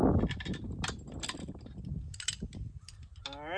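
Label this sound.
wrench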